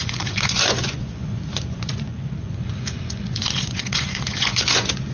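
Plastic trading-card pack wrapper crinkling and tearing as it is opened, in two bouts of rustling: one at the start and one about four seconds in. A steady low hum runs underneath.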